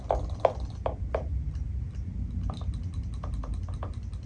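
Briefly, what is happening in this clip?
Irregular light clicking and ticking from a battery-powered robotic toy fish swimming in a plastic tub of water, with a few short stretches of faint water noise.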